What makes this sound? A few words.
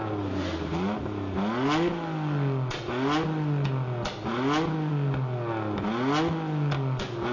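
car engine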